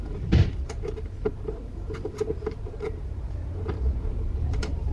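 Light clicks and taps of small metal parts being handled while the pedal linkage rod is fitted to a sewing-machine servo motor, with one louder knock about half a second in.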